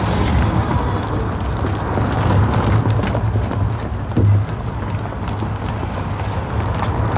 Hammersmith Bridge, London - Hammersmith Bridge in London
Interesting sounds that resemble horse clapping. Hammersmith Bridge has a very old surface made of metal slabs covered with a thin layer of tarmac. SONY PCM D100. Little EQ (HPF below 40hz) to cut the wind noise.